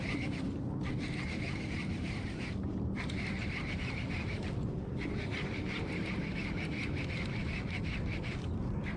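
Conventional fishing reel being cranked in several spells, its gears whirring and ticking with short pauses between spells, over steady wind noise on the microphone.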